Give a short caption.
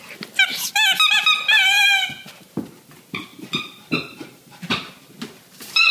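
Dachshund squeezing a squeaky ball in its jaws.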